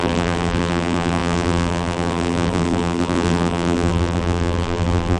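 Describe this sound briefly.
Sea surf breaking and washing over rocks, rising and falling in surges, with wind buffeting the microphone.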